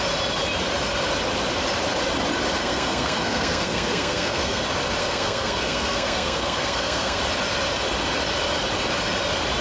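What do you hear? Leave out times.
Freight train of covered hopper cars rolling past close by: a continuous rumble and rattle of steel wheels on the rails.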